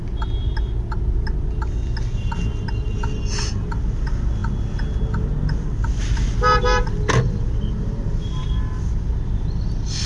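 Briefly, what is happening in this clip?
Steady low rumble of road traffic heard from inside a car's cabin.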